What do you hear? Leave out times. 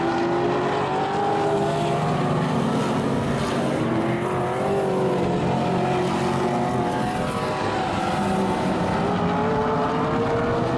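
Several vintage modified race cars running hard around a paved oval, their engines rising and falling in pitch over and over as the cars come off and back onto the throttle through the turns.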